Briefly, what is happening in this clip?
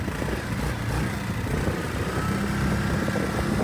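ATV engine running, rising and falling with the throttle as it circles on snow, with a whine above it that rises and falls.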